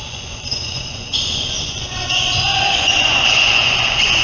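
Basketball game in play: a ball bouncing on the court over a steady high-pitched hum and a low rumble, with one sharp knock a little past two and a half seconds in.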